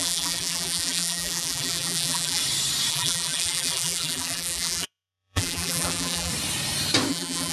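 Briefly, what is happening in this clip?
Gas cutting torch hissing steadily as its flame cuts into a steel bracket on a truck chassis.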